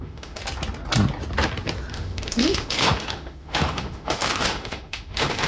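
A plastic bag of dry cat food crinkling as it is handled, mixed with quick runs of small clicks, in several irregular bursts, the loudest about two and a half seconds in.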